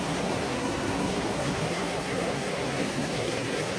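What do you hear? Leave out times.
Steady rush of a rocky creek's shallow rapids pouring between smooth boulders, an even, unbroken water noise.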